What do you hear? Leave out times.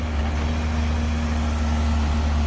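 Diesel engine of a Hyundai 1400W-7 wheeled excavator running steadily under working load as it digs and loads soil, a deep, even drone.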